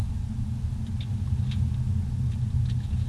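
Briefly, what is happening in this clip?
Car driving on a paved highway, heard from inside the cabin: a steady low rumble.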